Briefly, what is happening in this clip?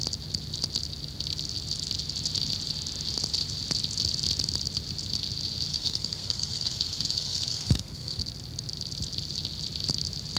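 Sferics, natural radio impulses from distant lightning made audible through a receiver: irregular crackling clicks over a steady hiss.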